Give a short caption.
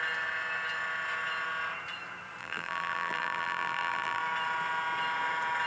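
Diesel switcher's air horn played by a Soundtraxx Tsunami sound decoder in an HO-scale Alco S-2 locomotive, through its small speaker.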